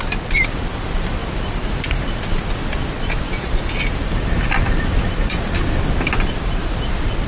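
Farrier's metal hand tools and nails clinking and clicking in a metal tool box as they are picked through, a string of light, irregular ticks.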